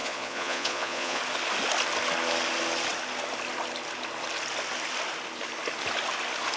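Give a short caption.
Shallow sea water splashing as a small child kicks and slaps at it at the water's edge, over the steady wash of small waves.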